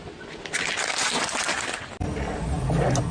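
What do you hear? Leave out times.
A car tyre rolling over and crushing small objects in several short cuts: crackling and crunching of plastic and packaging.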